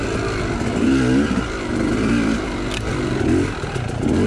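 Yamaha YZ two-stroke dirt bike engine revving up and down again and again as the rider works the throttle through soft sand.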